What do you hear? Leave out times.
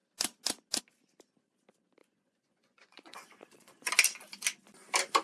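Woodworking assembly sounds.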